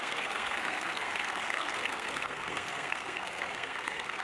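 Large stadium crowd applauding: dense, steady clapping that eases slightly about halfway through.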